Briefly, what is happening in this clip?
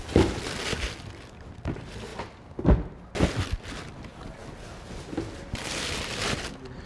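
Tissue paper crinkling and cardboard shoeboxes being handled as sneakers are lifted out and checked.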